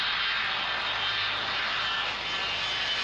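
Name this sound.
jet aircraft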